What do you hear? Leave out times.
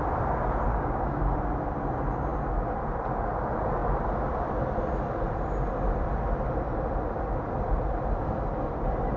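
Kenworth W900 semi truck running at highway speed alongside, its diesel engine drone and tyre noise mixed with steady road and wind rumble.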